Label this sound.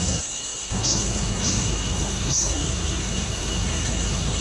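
bird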